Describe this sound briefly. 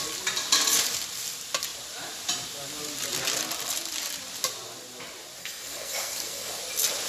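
Pancit canton noodles being stir-fried in a large aluminium wok: a metal spatula scrapes and tosses through the noodles, knocking against the pan in frequent short clicks, over a steady sizzle of frying.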